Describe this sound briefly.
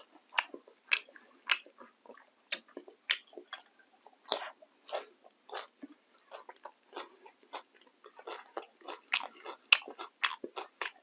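Close-miked mouth sounds of a man eating with his fingers: wet chewing and lip smacking with many sharp, irregular clicks.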